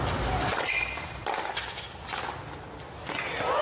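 Tennis balls struck by rackets during a rally: about four sharp hits roughly a second apart, over the low background of the crowd.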